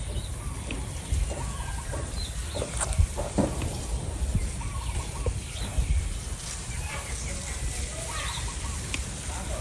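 A parakeet making faint, soft chirps and chatter in short scattered notes over a low rumble.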